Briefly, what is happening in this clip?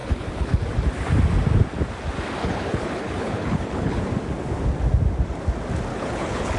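Small ocean waves breaking and washing up the sand around a shore rock.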